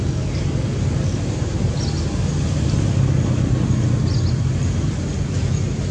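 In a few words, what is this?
ambience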